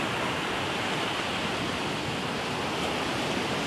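Ocean surf breaking close by at the water's edge: a loud, steady rush of noise.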